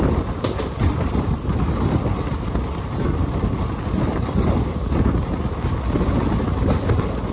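A passenger train running along the track, heard from the side of a coach: a steady, loud rumble of wheels on rails with a few faint clacks.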